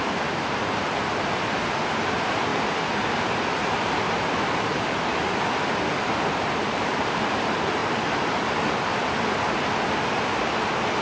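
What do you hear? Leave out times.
Steady rain, an even hiss with no separate drops or breaks.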